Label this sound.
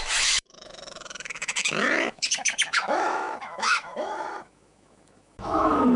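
jackal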